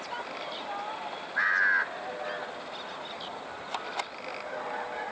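A crow cawing twice, harsh calls about two seconds apart, over faint bird chirps. A single sharp click about three and a half seconds in.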